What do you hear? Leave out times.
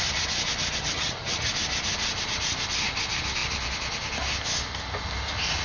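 Pencil scratching on paper in many quick, short strokes as fine lines of an underdrawing are drawn.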